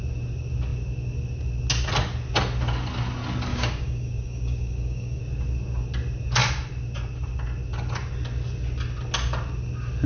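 Marantz DV4200 DVD player's disc-tray mechanism clicking and knocking, with a short motor whirr, as the tray is driven out while the disc clamp is held up by hand. The tray sticks because the clamp does not lift clear of the spindle. A steady low hum runs underneath.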